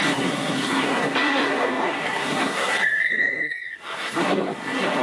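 In-car sound of a rally car accelerating hard on a gravel stage, engine note climbing over tyre and gravel noise. About three seconds in the engine drops out for about a second while a steady high-pitched tone sounds, then the engine pulls again.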